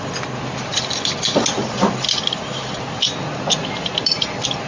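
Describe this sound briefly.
Small iron cookware pieces clinking together as they are handled.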